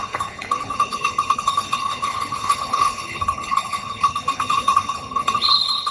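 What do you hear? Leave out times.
A bell shaken quickly and without pause, ringing at one steady pitch.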